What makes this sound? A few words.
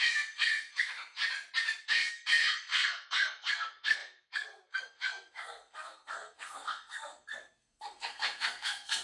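dog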